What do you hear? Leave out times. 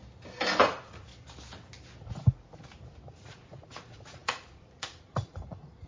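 Kitchenware being handled: many light clicks and clinks of dishes and utensils.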